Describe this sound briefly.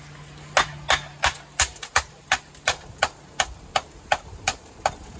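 Hammer dressing a building stone.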